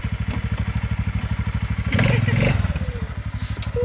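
ATV engine running at idle with a steady, even throb, then revving up briefly about two seconds in as the quad pulls away.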